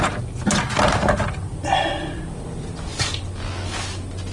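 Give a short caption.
Hard objects being handled.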